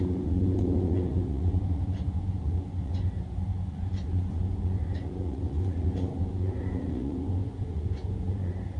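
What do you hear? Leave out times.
A low, steady hum of background room noise, with a few faint scattered ticks; the slow paint pour itself makes little sound.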